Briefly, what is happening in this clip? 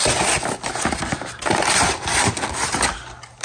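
Cardboard-and-plastic Pokémon card collection box being opened by hand.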